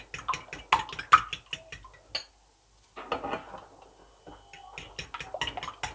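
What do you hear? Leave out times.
Fork beating eggs in a bowl.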